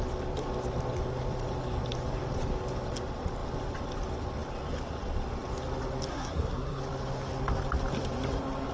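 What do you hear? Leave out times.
Bass boat's bow-mounted electric trolling motor humming steadily over low wind and water rumble.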